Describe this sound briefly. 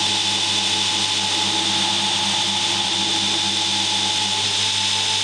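Belt grinder running, with a steady motor hum and the hiss of the abrasive belt grinding a steel knife blank cut from a truck spring.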